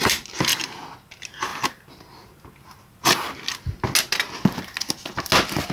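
Utility knife cutting through packing tape on a cardboard parcel, with crackling tape and short scrapes, then the box being turned over and handled with dense scraping and clicks of cardboard. A sharp knock about five and a half seconds in is the loudest sound.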